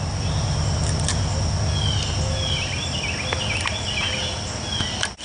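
Woodland ambience: a bird's short falling chirps repeat from about two seconds in over a steady insect drone and a low rumble. A sharp click sounds near the end.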